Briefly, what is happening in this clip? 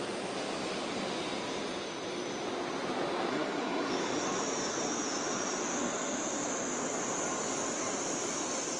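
N700S Shinkansen train moving slowly along the platform with a steady rumble of wheels on rail.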